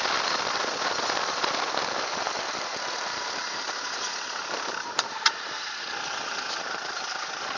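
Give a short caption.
Sodikart RT8 rental kart's single-cylinder four-stroke engine running at speed, its pitch wavering up and down through the corners.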